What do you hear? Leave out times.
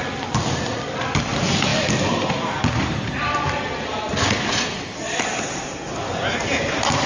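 Basketballs bouncing on a hardwood gym floor.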